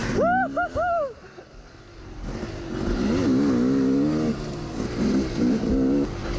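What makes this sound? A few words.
dirt bike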